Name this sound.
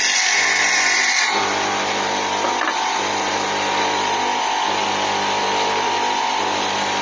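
circular saw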